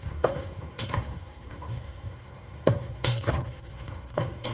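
A cooking utensil clinking and knocking against the inside of a stainless steel pot while stirring the pot's contents: about half a dozen sharp knocks, with soft scraping between them.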